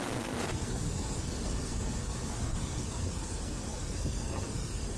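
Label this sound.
steam locomotive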